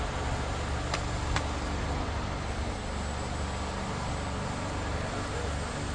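Paintball markers firing short sharp pops: two about half a second in and a quick few near the end, over a steady low rumble.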